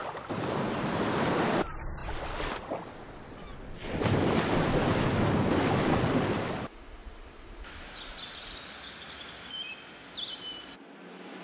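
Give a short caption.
Sea waves breaking on the shore, swelling and washing up in surges.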